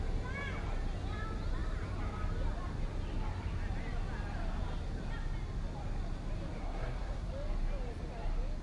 Diu Diu Dang Forest, Yilan City - Sitting on the Square
Sitting on the Square, Very hot weather, Many tourists
Sony PCM D50+ Soundman OKM II
Yilan City, Yilan County, Taiwan, 5 July 2014, 08:44